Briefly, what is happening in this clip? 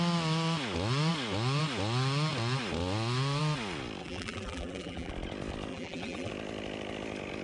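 Stihl two-stroke chainsaw running at full throttle as it cuts through a tree trunk, its engine pitch repeatedly dipping and rising as the chain loads in the cut. It cuts in two long bursts with a lull between.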